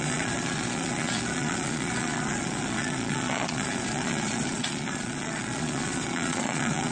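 Small engine-driven water pump running steadily, feeding a highbanker sluice. A few short scrapes and thuds from a shovel digging gravel and dumping it on the sluice stand out over it.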